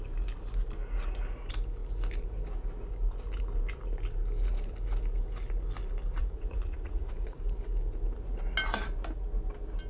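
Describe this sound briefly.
Close-miked chewing and biting as someone eats borscht with black bread: a run of small wet mouth clicks.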